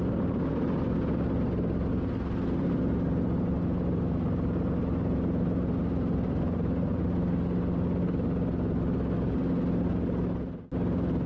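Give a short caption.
Robinson R22 Beta II helicopter heard from inside its cockpit while hovering: a steady drone of its four-cylinder Lycoming piston engine and rotors with a constant low hum.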